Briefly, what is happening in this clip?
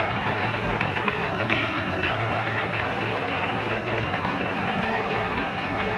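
Steady machine-like hum with a hiss underneath, holding a low and a slightly higher tone.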